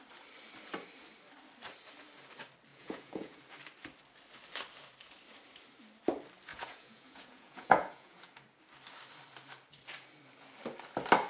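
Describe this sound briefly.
Plastic cling film being pulled from its roll and stretched over a metal cake mould: crinkling and rustling of the film with scattered small clicks and three sharper knocks.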